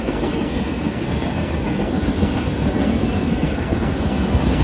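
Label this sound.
freight train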